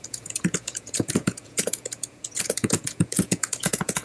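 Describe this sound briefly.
Typing on a computer keyboard.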